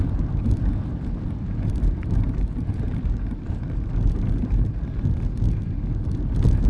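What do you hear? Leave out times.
Mountain bike being ridden: a steady low rumble of wind on the microphone and tyres rolling over the trail.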